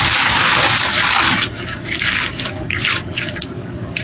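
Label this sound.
plastic bag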